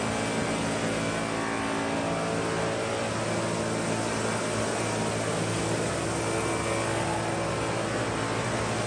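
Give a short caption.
Large radio-controlled Vario CH-47 Chinook scale model helicopter in flight: its tandem rotors and drive give a steady, many-toned drone that holds nearly the same pitch throughout.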